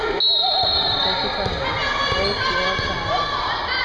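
A referee's whistle blows once, short and shrill, about half a second in, signalling the serve. Then a volleyball is bounced a few times on the gym floor, under crowd chatter.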